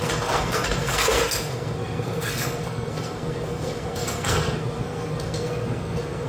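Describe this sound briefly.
Kitchen sounds over a steady hum.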